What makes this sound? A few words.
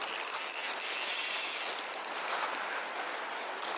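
fishing reel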